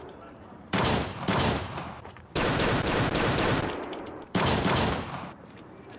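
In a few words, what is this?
gunshot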